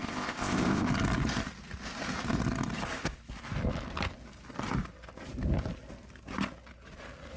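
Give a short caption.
A soapy kitchen sponge squeezed and pressed by gloved hands, with wet squelching and irregular crackling of the suds.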